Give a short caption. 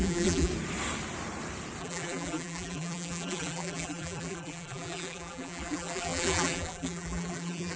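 Passing road traffic.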